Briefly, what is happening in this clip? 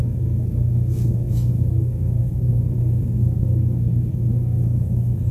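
Room tone: a steady low hum, with a few faint, brief soft noises.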